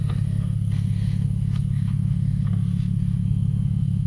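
Steady low rumble of the Lexus GS300's 2JZ-GE inline-six engine idling, with a few light knocks as the old factory subwoofer's metal frame is handled.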